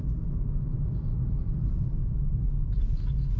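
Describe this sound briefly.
Steady low rumble of road and engine noise inside a Suzuki Ertiga's cabin while it drives along.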